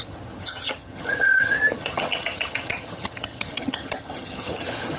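One short whistled note about a second in, held nearly level and lifting slightly at its end, followed by a run of quick faint clicks and taps, several a second.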